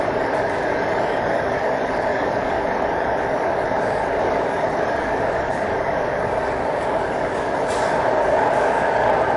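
Alstom AS-14 metro train running at speed through a tunnel, heard from inside the car: a steady rumble of wheels on rail with a hum. A couple of short clicks come near the end, as the noise swells slightly.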